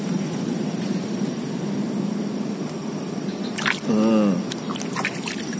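A hand plunging into shallow drain water to snatch a small fish: a sudden splash about three and a half seconds in, followed by a few drips and small splashes.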